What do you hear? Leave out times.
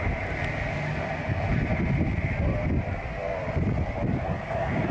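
Steady outdoor background rumble, much like road traffic, with faint, indistinct voices now and then.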